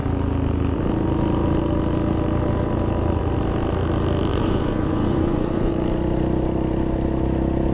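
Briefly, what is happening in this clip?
Yamaha Raptor 700R quad's single-cylinder four-stroke engine under way on pavement.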